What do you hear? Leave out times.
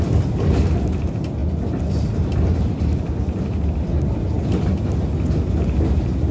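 Volvo B7RLE bus's diesel engine and ZF automatic gearbox running under way, heard from inside the bus.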